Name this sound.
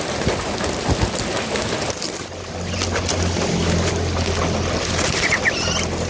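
duck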